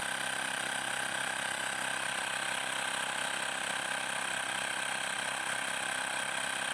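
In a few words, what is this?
air compressor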